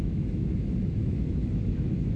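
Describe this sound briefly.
Cabin noise inside a Boeing 737-800 on approach: a steady low rumble of engines and airflow heard through the fuselage, holding even throughout.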